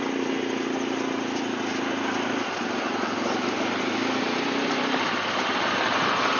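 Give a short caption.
A distant engine drone, growing gradually louder over a steady outdoor hiss.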